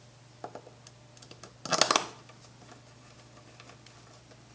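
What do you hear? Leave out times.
Light clicks and taps from a small screwdriver and hand-handled parts at the back of a 3D printer.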